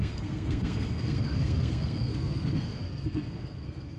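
Trivandrum–Chennai Superfast Mail passenger train running away down the track, its wheels rumbling and knocking over the rail joints. The noise fades over the last second or so as the rear coaches recede.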